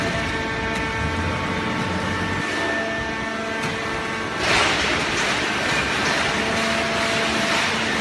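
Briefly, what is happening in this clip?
Horizontal waste baler running.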